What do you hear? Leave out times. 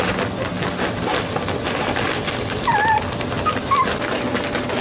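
Chihuahua puppies playing.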